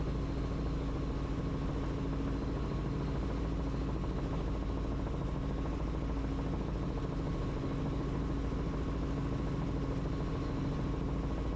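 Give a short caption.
Helicopter in flight: a loud, steady drone of engine and rotor over a deep low rumble.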